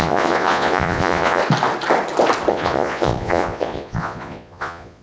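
Audience applauding, many hands clapping at once; the clapping thins out and fades away over the last two seconds.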